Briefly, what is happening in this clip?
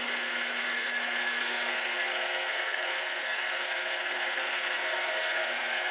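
7x12 mini lathe running steadily, its motor and gears giving an unchanging whine, while a drill bit held in the chuck bores a small hole into an aluminium plate.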